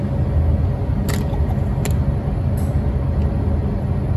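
Steady low hum of a laboratory workstation's fan, with a few faint clicks.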